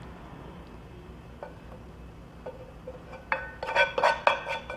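A wooden spatula scraping a nonstick frying pan and tapping against it as stir-fried food is scooped out onto a plate. A few soft scrapes come first; then, from about three and a half seconds in, a quick run of clinks and knocks, each leaving the pan ringing.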